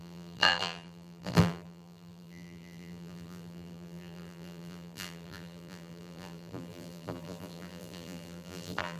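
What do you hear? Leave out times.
A microwave oven heating a cup of coffee.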